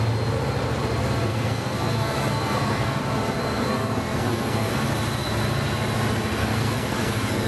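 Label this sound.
freight train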